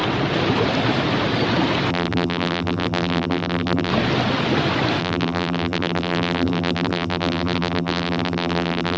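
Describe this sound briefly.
Virgin River flowing: a steady rush of running water, even throughout.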